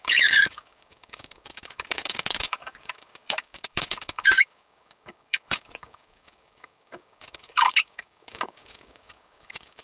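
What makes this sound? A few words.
spoon scraping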